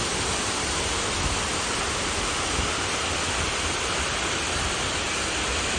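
Acquafraggia waterfalls: a steady, loud rush of falling water crashing onto the rocks, with a deep rumble underneath.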